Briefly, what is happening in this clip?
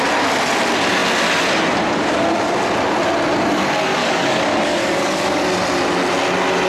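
Several dirt-track race trucks' engines running hard together in a pack at speed, a loud, steady blend of overlapping engine notes that rise and fall as the trucks pass.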